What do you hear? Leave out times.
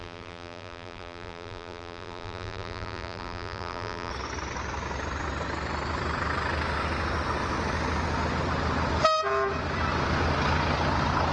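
Diesel locomotive approaching and passing under heavy power, its engine note growing steadily louder.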